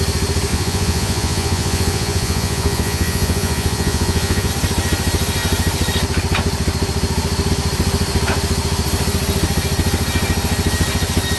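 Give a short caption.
Large sawmill band saw running steadily while sawing a neem (margosa) log lengthwise into planks: a constant machine drone with a steady low hum under it.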